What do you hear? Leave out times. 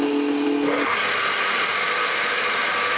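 Steel knife blade ground against a motor-driven abrasive grinding wheel: a steady rasping grind with a high whine, changing abruptly a few times.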